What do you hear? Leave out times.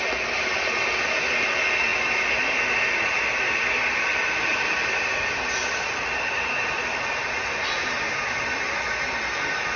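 Steady running noise of a long model coal train rolling along the layout, with a few light clicks scattered through it.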